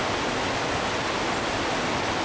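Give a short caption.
A river flowing: a steady, even rush of water with no breaks.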